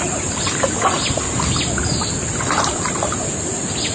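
Shallow river water splashing and sloshing in a few short bursts as a fishing net is worked by hand in the water, over a steady high-pitched insect drone.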